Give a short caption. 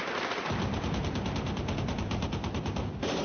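Automatic machine-gun fire: long bursts running together into nearly continuous shooting, with only brief breaks.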